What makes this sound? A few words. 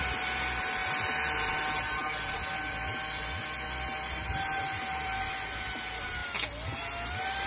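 electric drill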